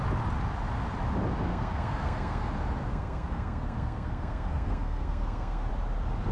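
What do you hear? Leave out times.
Steady city street traffic, with a low engine rumble from passing vehicles.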